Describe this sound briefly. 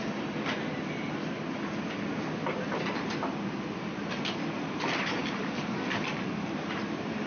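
JCB 3DX backhoe loader's diesel engine running steadily under load as the backhoe arm digs, with irregular clanks and scrapes of the bucket against stones and rubble.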